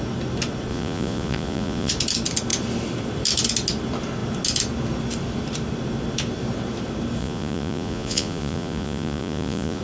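Small metal hand tool clicking as it is worked in the hands to take a fine bit: a few quick runs of sharp clicks between about one and a half and four and a half seconds in, then single clicks now and then.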